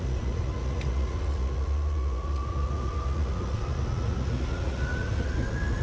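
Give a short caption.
Single-engine propeller aircraft's engine and propeller running on the ground, heard from inside the cockpit: a steady low rumble.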